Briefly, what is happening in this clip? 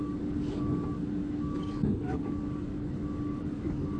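Komatsu PC200 excavator's diesel engine running as the machine tracks down off a truck's steel deck.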